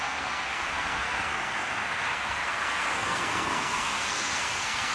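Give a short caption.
Airbus A380 on final approach, its jet engines giving a steady rushing noise.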